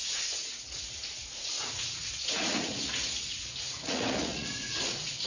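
Water from a hose spraying onto a cow's hide and the wet concrete floor, a steady hiss with two sudden louder splashing bursts about two and a half and four seconds in.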